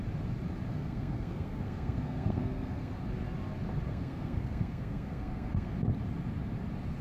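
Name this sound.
fireworks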